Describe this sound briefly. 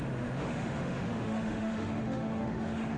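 Several junk-rally cars' engines running and revving hard together, their pitches rising and falling as they race around the track; very loud throughout.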